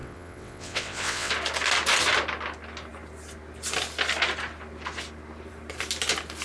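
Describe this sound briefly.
Butcher paper rustling and crinkling as it is lifted off a heat press platen and handled.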